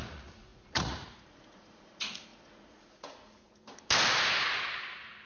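Artificial lightning from a high-voltage impulse generator: a series of five sharp electrical cracks about a second apart, each echoing off the lab hall, the loudest about three and a half seconds in with a long ringing decay. A faint steady hum runs underneath.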